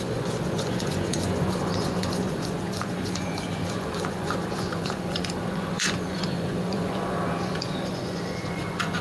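Screwdriver working screws out of an electric dough mixer's aluminium gear-head cover, with small metal ticks and scrapes, one sharp metal click about five and a half seconds in and a lighter one near the end. A steady low hum runs underneath.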